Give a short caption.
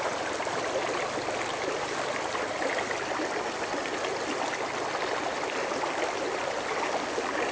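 Steady high insect buzzing.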